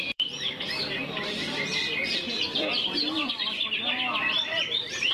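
Many caged songbirds singing at once in a songbird contest: a dense, continuous chorus of overlapping chirps, trills and whistles, with crowd voices underneath.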